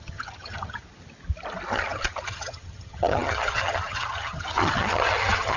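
Water sloshing and splashing around a bull moose's legs as it wades through a shallow pond. The splashing starts about two seconds in, breaks off briefly near the middle, then goes on unevenly.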